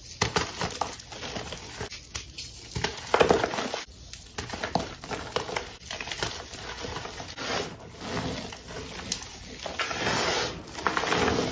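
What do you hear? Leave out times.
Chalk blocks crushed and crumbled by hand into loose powder, making a string of irregular crunches and soft powdery crumbling. A few crunches stand out as louder.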